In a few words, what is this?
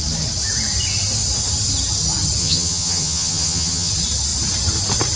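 insects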